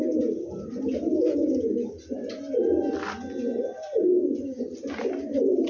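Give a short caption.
Domestic pigeons cooing without pause, several birds overlapping.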